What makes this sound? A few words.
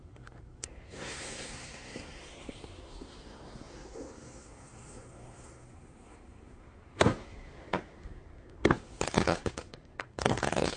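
fireworks cake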